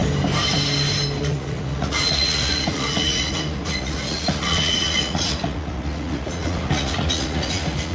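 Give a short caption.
Athens Metro Line 1 electric train running past close by on curved track.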